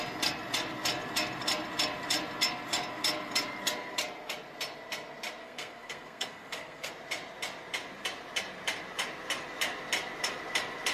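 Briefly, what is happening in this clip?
Pro-Cut KG-32-MP 32-head meat grinder running empty.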